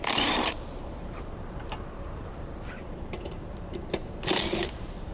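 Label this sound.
impact wrench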